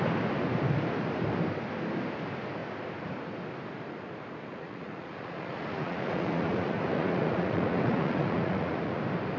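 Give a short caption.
Cumbre Vieja volcano erupting.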